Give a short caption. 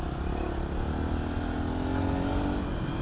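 AJS JSM 125 dirt bike's single-cylinder engine running under way, its revs rising and falling again and again as the throttle is worked.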